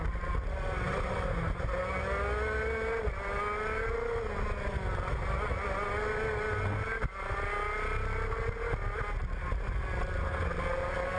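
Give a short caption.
Shifter kart's two-stroke engine at racing speed, heard on board: it revs up again and again in rising sweeps of pitch, falling back between them as it shifts and brakes.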